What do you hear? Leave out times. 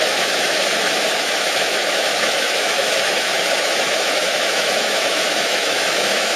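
Steady, even rushing hiss that does not change, like running water.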